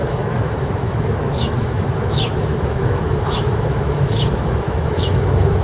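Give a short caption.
A steady buzzing hum, as of an insect, over a low rumble.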